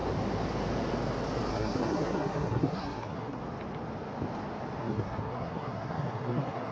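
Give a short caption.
Steady wind noise on a handheld camera's microphone while cycling along a street.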